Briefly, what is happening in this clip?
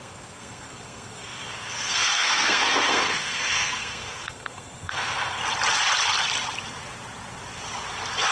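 Ocean surf ambience.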